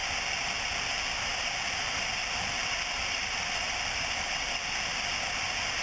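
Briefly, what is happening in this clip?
Light single-engine piston aircraft's engine and propeller running at steady power, mixed with rushing airflow over the airframe, on a long final approach.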